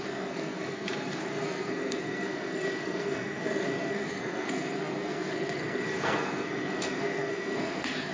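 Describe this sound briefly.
Ball-peen hammer striking a red-hot square steel bar on an anvil, forging down the sides around a punched hole.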